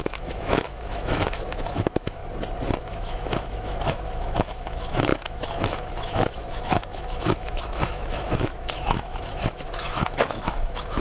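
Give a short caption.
Biting and chewing a chunk of hard freezer-frost ice: a dense, irregular run of crisp crunches and cracks.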